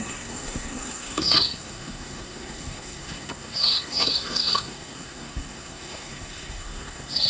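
Insects chirping: a steady high-pitched buzz with short, loud, pulsing chirps over it, one about one and a half seconds in, three in quick succession about three and a half seconds in, and two more near the end.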